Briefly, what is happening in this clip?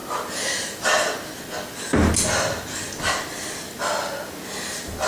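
Kettlebell one-arm long cycle (clean and jerk) in progress.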